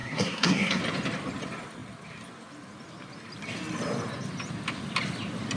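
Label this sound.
steam locomotive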